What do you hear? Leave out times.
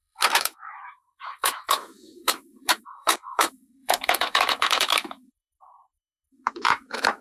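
Small neodymium magnetic balls clicking sharply as they snap together and are pulled apart, at irregular intervals.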